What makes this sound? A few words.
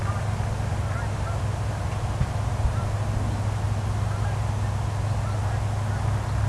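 aircraft engine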